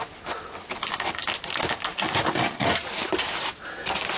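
A small razor blade slitting packing tape on a cardboard box: an irregular series of short scratches and ticks as the blade drags through the tape and catches the cardboard, with one sharper click a little under two seconds in.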